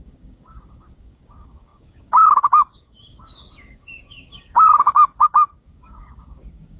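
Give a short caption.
Zebra dove (perkutut) cooing, the clear territorial call that trappers use as a lure for wild doves.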